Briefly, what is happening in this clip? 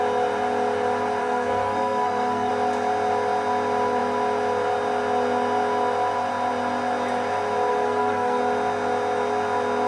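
Rack of screw compressors running with a steady hum made of several held tones, some of them pulsing slowly and evenly.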